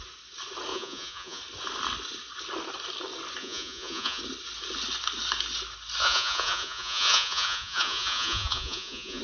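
Irregular rustling and crunching of long dry grass as cattle move through it and graze, louder in the middle and fading toward the end.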